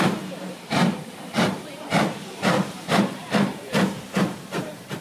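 Steam locomotive starting away: sharp exhaust chuffs from the chimney, quickening from about one a second to nearly three a second, with steam hiss between the beats, and growing fainter near the end.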